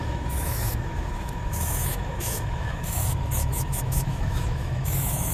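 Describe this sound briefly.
Aerosol spray-paint can hissing against a wall, the nozzle pressed and released over and over so the hiss comes in short and longer bursts with brief gaps between. A steady low rumble runs underneath.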